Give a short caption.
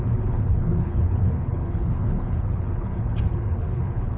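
Car driving along a road: a steady low rumble of tyre, road and engine noise.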